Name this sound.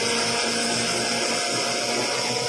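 electric screwdriver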